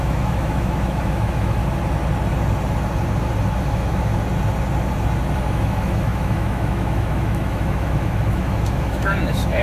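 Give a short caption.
John Deere 8335R tractor's six-cylinder diesel engine running steadily at a low, even purr, heard from inside the cab.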